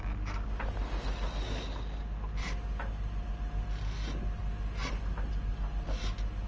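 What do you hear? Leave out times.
Scraping, rubbing and knocking of a sail and its gear being hauled down by hand on a sailboat's deck, over a steady low rumble.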